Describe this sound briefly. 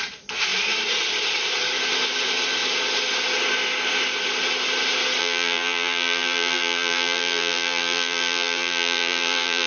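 Electric mixer grinder motor running at full speed with a steady, even hum, grinding onion, dried and green chillies, ginger and garlic into a paste.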